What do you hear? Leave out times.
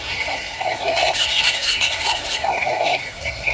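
Many wild birds calling and chirping together.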